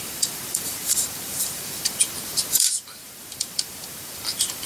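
Handling noise from a handheld iPod camera: an irregular run of sharp clicks and taps, the loudest a little before three seconds in. The sound drops out briefly just after it.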